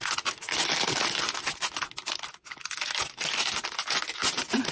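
Clear plastic packaging bag crinkling as hands pull a ring binder out of it: thick, continuous crackling for about the first two seconds, then on and off.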